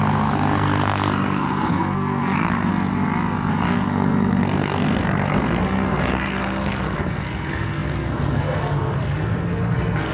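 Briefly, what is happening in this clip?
Several side-by-side UTVs, Polaris RZR and Yamaha Viking types, racing around a dirt oval. Their engine notes rise and fall as the cars pass and work through the turns.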